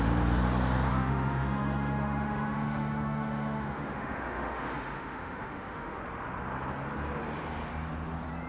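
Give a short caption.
City road traffic heard from a bicycle: engines of nearby cars running and pulling away, their pitch rising and falling several times over a steady low rumble.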